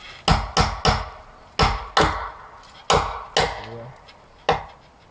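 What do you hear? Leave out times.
Repeated sharp blows of a hand tool on wood, each with a short ringing tail.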